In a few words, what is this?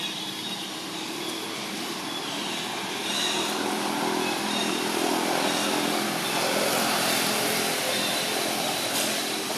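vehicle engine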